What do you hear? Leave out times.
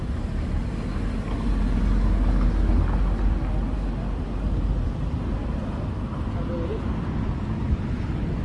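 Street ambience: wind rumbling on the microphone in gusts that come and go, over road traffic noise.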